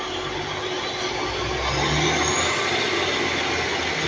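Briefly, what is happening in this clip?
British Rail Class 150 Sprinter diesel multiple unit heard from on board: its underfloor diesel engines running under power with wheel and rail noise, growing steadily louder.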